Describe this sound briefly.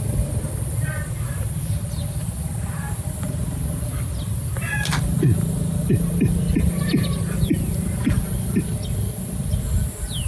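A chicken clucking.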